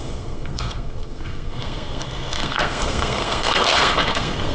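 Clear plastic vacuum-sealer bag crinkling as gloved hands pull its open end apart, in a few short rustles, the loudest about three and a half seconds in.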